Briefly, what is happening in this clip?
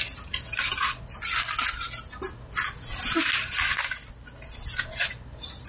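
Scratchy rustling and scraping handling noises in irregular bursts, with short pauses between them.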